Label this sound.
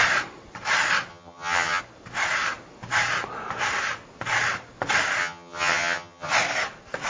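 foam scraper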